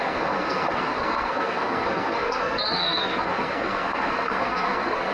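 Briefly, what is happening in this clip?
Mountain stream flowing steadily.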